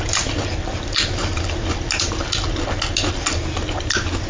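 Scattered small clicks and taps at an uneven pace, one louder about a second in, over a low steady hum.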